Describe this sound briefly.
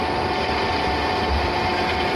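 Graziano SAG 17 three-phase lathe running with its chuck spinning: a steady mechanical hum from the motor and headstock gearing, with an even whine over it.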